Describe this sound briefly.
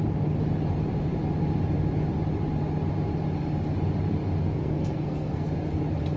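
Steady low rumble inside the cabin of a Boeing 777-300ER, the noise of its GE90 engines and airflow heard from the front row, slowly easing off in loudness.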